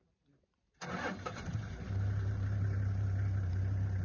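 A vehicle engine starting about a second in, then settling into a steady idle with a low, even hum.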